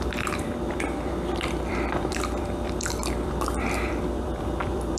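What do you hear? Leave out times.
Close-up eating sounds: a person chewing and biting soft shepherd's pie, with a fork clinking and scraping on a plate in scattered sharp clicks. A steady low hum runs underneath.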